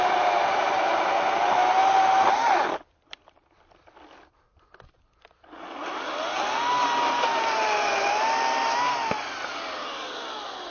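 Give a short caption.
Ryobi 40V HP brushless 20-inch cordless chainsaw cutting a log.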